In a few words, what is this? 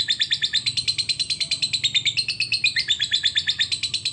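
lovebird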